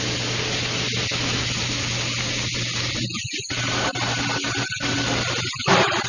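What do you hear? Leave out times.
Airbrush spraying paint: a steady high hiss of air.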